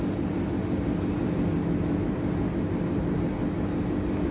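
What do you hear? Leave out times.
Steady mechanical hum.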